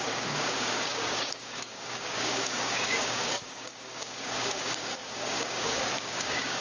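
A young kitten eating wet food from a small glass dish and licking its lips: a run of light, irregular clicks, taps and smacks, the sharpest about one and a half seconds in, over a steady background hiss.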